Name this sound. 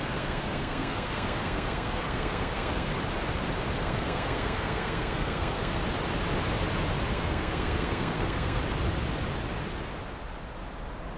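waterfall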